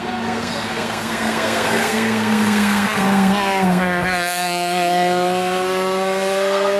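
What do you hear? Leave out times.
Hill-climb race car's engine accelerating hard.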